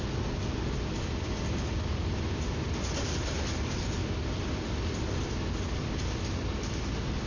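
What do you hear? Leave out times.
Interior ride noise of a 2020 Gillig BRT 40-foot transit bus under way: a steady engine and road rumble.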